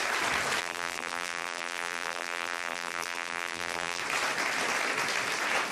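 A theatre audience applauding, steady dense clapping throughout.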